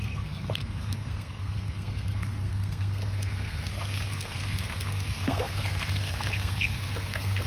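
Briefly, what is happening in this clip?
Ducklings peeping and dabbling in shallow water, with water trickling and pouring and a low steady hum underneath.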